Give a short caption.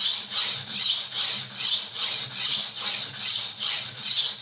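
Steel kitchen knife blade stroked back and forth on a diamond sharpening plate.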